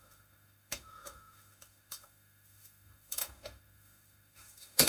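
A few light clicks of small hand tools being handled, a Torx bit and its adapter being fitted, with a louder click near the end.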